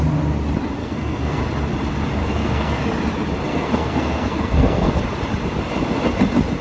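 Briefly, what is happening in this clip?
An Alsthom diesel-electric locomotive hauling a passenger train approaches and runs through the station without stopping.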